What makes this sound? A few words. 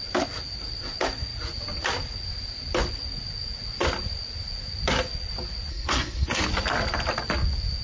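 hand tool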